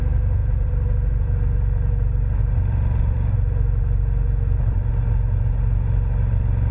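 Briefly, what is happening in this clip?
Honda NC750X's parallel-twin engine running steadily while the motorcycle is ridden along the road, heard from the rider's seat.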